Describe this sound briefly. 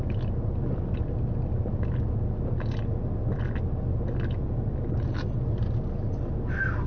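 A person drinking from a can.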